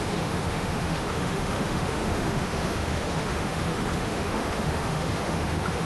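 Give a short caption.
Rocky mountain waterfall: water falling and splashing over rocks in a steady, even rush with no change in level.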